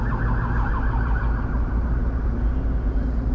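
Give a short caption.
Steady low road and engine rumble heard from inside a moving car in city traffic.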